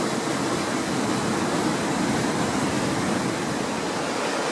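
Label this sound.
waterfall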